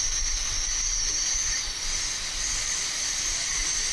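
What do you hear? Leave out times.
Home-built hot air soldering tool blowing air at a phone board.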